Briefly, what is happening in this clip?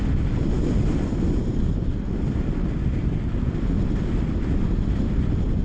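Airflow of a tandem paraglider in flight rushing over the camera's microphone.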